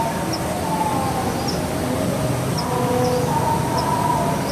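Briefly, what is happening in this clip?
Outdoor background sounds.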